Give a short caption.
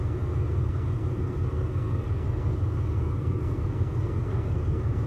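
Diesel-electric locomotive idling steadily at a standstill, with a deep, even engine hum and no change in pitch.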